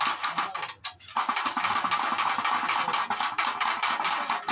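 Diesel fuel-injection pump plunger worked rapidly by hand, clicking fast and squirting diesel in a rattling hiss. It stops briefly about a second in, then carries on. The spraying shows that the plunger is pumping fuel.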